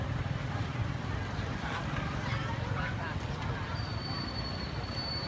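Busy night-street hubbub: a steady low rumble of traffic with scattered voices of people nearby. From about three and a half seconds in, a thin, high, steady whine joins in.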